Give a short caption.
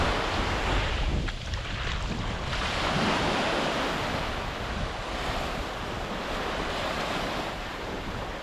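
Sea waves breaking and washing up on a sandy beach.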